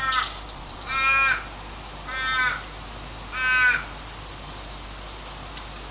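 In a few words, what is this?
crow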